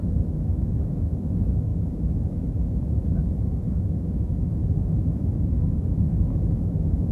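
Steady low rumble of an Airbus A321 airliner heard from inside the passenger cabin over the wing: engine noise and airflow during the descent on approach to land.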